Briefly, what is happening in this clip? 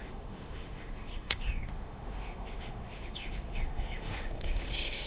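Spinning reel being cranked, its gears whirring in spells.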